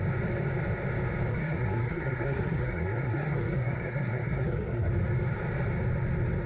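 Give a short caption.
Motorcycle engine running steadily while the bike is ridden along the road, with wind rushing over the microphone.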